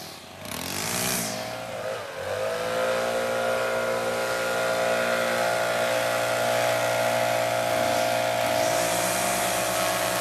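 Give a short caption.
Small two-stroke engines of handheld landscaping power tools, a hedge trimmer and a backpack leaf blower, running near full throttle. Several times the engine pitch drops as the throttle is let off and climbs back up.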